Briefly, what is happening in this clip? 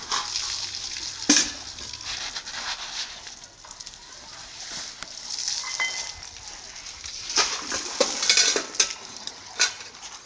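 Asian elephant spraying water from its trunk over its body, the water splashing and pattering irregularly onto its back and the wet concrete.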